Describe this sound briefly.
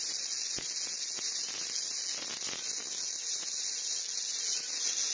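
Parkside PIFDS 120 B2 flux-core wire welder arc welding at dial setting 2, the arc crackling and hissing continuously as the bead is laid.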